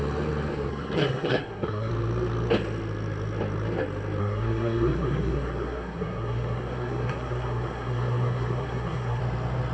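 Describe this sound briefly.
Kubota M6040SU tractor's four-cylinder diesel engine droning steadily under load while it pulls a tiller through dry field soil.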